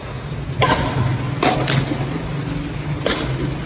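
Badminton rackets striking a shuttlecock in a warm-up rally: several sharp hits, one every second or so, over a faint low hum.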